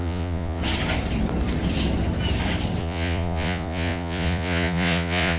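A run of about ten short rasping, rubbing strokes, roughly two a second, which stops a little before the end. Under it runs a steady low hum.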